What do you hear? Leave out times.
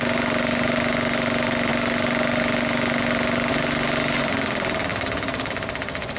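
FPV drone's electric motors and propellers running, a steady multi-tone whine with a noisy hiss.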